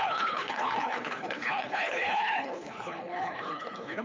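Several high voices shouting and calling out over one another, dense and loud for the first two and a half seconds, then thinning out.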